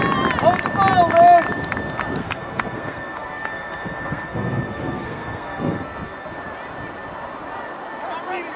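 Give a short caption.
Scattered shouts and calls from lacrosse players and sideline spectators, distant and outdoors.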